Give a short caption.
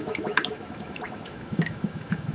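Coconut milk pouring from an opened tin can into a slow cooker crock: a faint, irregular run of small liquid splashes and drips.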